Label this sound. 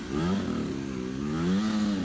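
dirt bike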